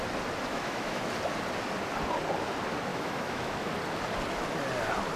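Steady rush of fast river water running over rocks in a shallow riffle, close to the microphone.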